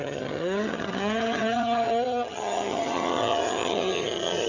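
Snowmobile engine revving up, its pitch climbing over the first two seconds, then held at high, steady revs as the sled skims across open water in a watercross run.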